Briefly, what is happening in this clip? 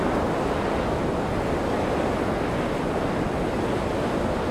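Heavy storm surf breaking against rocks in a gale: a steady rush of waves, with the wind buffeting the microphone.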